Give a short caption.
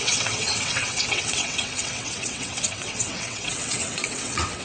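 Hot oil tempering sizzling as it hits the cooked palak dal.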